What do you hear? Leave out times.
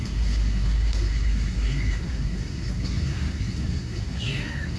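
Kitten meowing.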